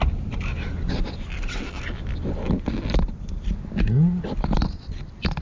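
Plastic wiring-harness connectors being handled and pushed onto a tractor's control module: scraping and rustling with several sharp clicks, a few in quick succession near the end, over a steady low hum.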